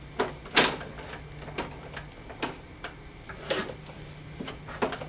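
Light, irregular clicks and ticks, about two or three a second, from the recoil starter and engine of a Cub Cadet 159cc walk-behind mower as the starter rope is pulled slowly and gently. The engine is only being turned over to circulate its fresh oil, not started.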